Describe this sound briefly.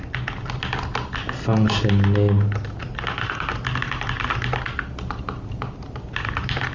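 Typing on a computer keyboard.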